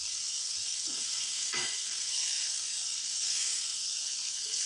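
Vegetable and dried-anchovy curry sizzling steadily in a metal wok as it is stirred with a perforated metal spoon. About two seconds in, there is a single sharp, ringing clink of the spoon against the wok.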